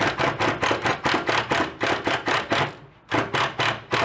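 Impact gun hammering in a fast, even run of strikes, about four or five a second, with a short break about three seconds in, as it drives an Allen-head cowl bolt tight into its jack nut.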